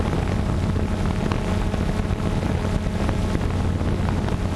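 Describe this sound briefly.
A camera drone's motors and propellers running with a steady hum, mixed with wind noise on the onboard microphone.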